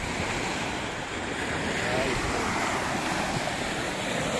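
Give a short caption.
Small waves breaking and washing up a sandy beach, a steady surf noise that swells and ebbs, with wind buffeting the microphone.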